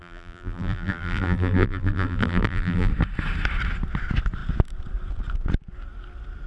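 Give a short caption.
Handling noise from a chest-mounted GoPro Hero 3 as it is moved: a loud scraping rustle of the housing rubbing on jacket fabric.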